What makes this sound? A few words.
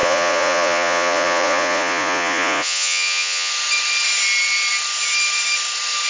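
router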